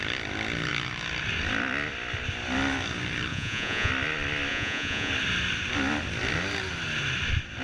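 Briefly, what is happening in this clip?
A KTM 250 dirt bike's engine revving hard and dropping back again and again through the gears as it is ridden around a motocross track, heard from the rider's helmet camera with a steady wind rush.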